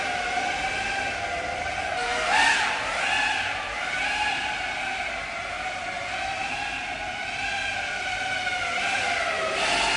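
FPV racing quadcopter's brushless motors and propellers whining, the pitch rising and falling with the throttle. It swells loudest about two and a half seconds in, with a quick rise and fall in pitch, and swells again near the end.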